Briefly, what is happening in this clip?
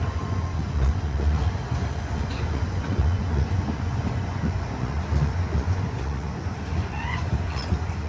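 A long rake of enclosed double-deck car-carrier wagons rolling past: a steady low rumble of wheels on rail.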